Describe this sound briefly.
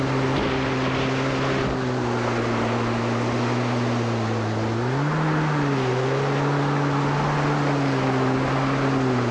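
Kawasaki SX-R 1500 stand-up jet ski's four-cylinder four-stroke engine running under way with a heavy rush of wind and water.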